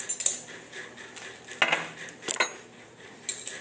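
Small hard household items clinking and knocking together as they are handled, a few sharp clicks with the loudest clatter about two seconds in and another shortly after.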